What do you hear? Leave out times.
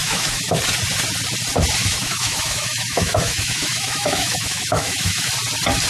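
Diced vegetables sizzling steadily in a nonstick frying pan over a gas flame, while a wooden spatula stirs them, knocking and scraping against the pan in irregular short clicks.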